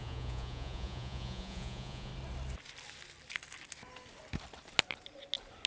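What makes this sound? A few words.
fire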